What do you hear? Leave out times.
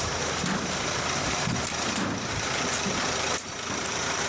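Truck engine running amid a steady rush of noise, with scattered knocks and clicks.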